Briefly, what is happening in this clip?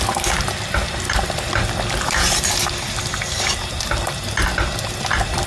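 A spatula stirring a thick beef stew in a stainless steel stockpot: irregular knocks and scrapes of the utensil against the pot, with liquid sloshing, over a low steady rumble of the stew bubbling.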